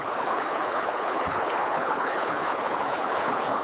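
Shallow river rapids rushing and splashing over rocks close by, a steady loud rush of water, with one low thump about a second in.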